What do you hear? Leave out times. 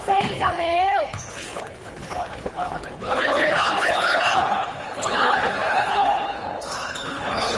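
Men shouting calls to one another during a basketball game, with a basketball bouncing on the wooden court, all echoing in a large gym.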